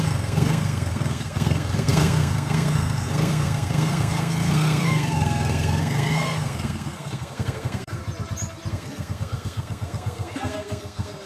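Motorcycle engine running loudly at raised revs for about seven seconds, then dropping to an idle with a fast, even putter.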